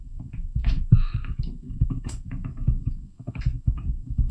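Stylus tapping and scratching on a tablet screen during handwriting: a run of small, irregular clicks over a low rumble.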